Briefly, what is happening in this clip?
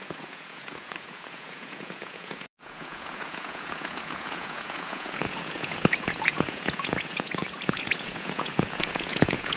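Steady rain falling, a dense patter of drops. Late on it grows louder and busier as rainwater runs off a poncho and splashes into a metal pan.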